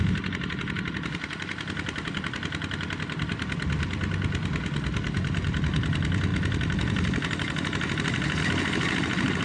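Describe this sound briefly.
Single-cylinder diesel engine of a two-wheel walking tractor running under load as it pulls a loaded trailer through mud, mixed with the engine of a rice combine harvester close behind.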